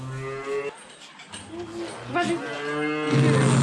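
Cattle mooing: several long calls, some overlapping, the loudest starting about three seconds in.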